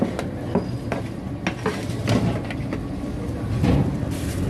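Metal dishes and serving utensils clinking and knocking together at irregular intervals, about seven sharp strikes, the loudest near the start and about four seconds in, over a steady low hum.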